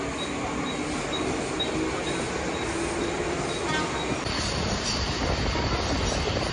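Mumbai suburban local train at a station platform: a steady rumble of rail noise with a low held tone. About four and a half seconds in, the sound changes to the train noise heard inside a carriage.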